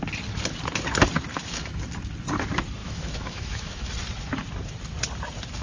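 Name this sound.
twigs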